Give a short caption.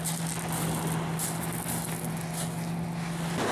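Waves washing on a pebble beach, with people's voices over them.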